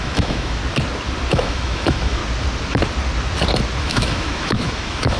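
A series of about ten sharp knocks in a steady rhythm, roughly two a second, over low wind noise.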